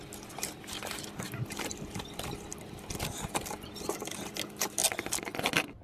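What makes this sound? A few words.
wiring loom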